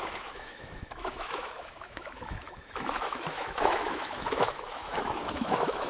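Muskie thrashing at the surface beside the boat while being played into the landing net: irregular splashing, light at first and heavier from about two and a half seconds in.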